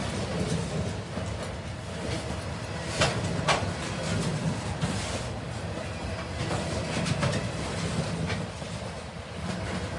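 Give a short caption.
Freight train of flatcars loaded with trash containers rolling past close by.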